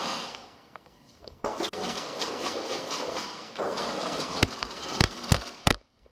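Gunshots picked up by a police body-worn camera: one loud shot right at the start, scattered fainter cracks under the noise of the camera moving, then four sharp shots in quick succession about two-thirds of the way through, and another near the end.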